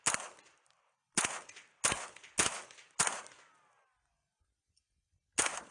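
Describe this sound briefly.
Smith & Wesson M&P 15-22 semi-automatic .22 LR rifle firing about twenty single shots, each a sharp crack with a short echo.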